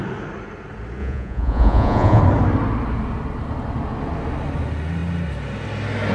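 Road traffic: motor vehicles running and passing. There is a loud low rumble about one and a half seconds in, and the engine sound swells again near the end.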